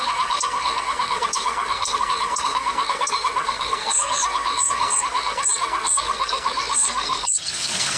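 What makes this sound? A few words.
nature ambience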